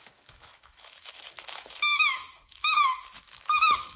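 A dog chewing a plush squeaky toy: soft crinkling and mouthing noises, then the toy's squeaker squeaks three times, about a second apart, in the second half.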